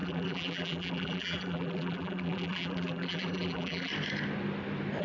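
Serrated table knife sawing through the crisp toasted crust of a grilled cheese sandwich, giving several bursts of dry scraping strokes. A sharp click, the knife or fork against the plate, comes about one and a half seconds in.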